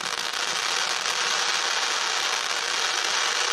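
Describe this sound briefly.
Winda Fireworks 'Chaotic Incident' 652-shot, 500-gram fireworks cake firing. For most of the first two-thirds it is a rapid string of small shots popping in quick succession.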